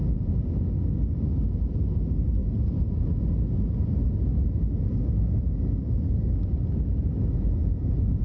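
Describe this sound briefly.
Airbus A321neo cabin noise during the take-off roll.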